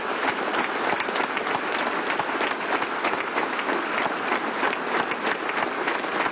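A crowd applauding steadily, many hands clapping at once without a break: a minute of applause given as a tribute in place of a minute of silence.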